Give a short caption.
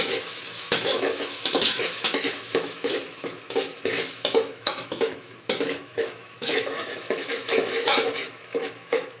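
Steel ladle stirring and scraping softened tomatoes and onions in an aluminium pot.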